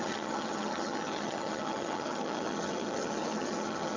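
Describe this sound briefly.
Freshpop popcorn vending machine's hot-air popper running with a steady motor hum, with a few faint clicks.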